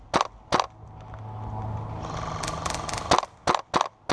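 WE G36K gas blowback airsoft rifle firing single shots on green gas: three sharp cracks in the first second, then after a pause a quicker string of about five.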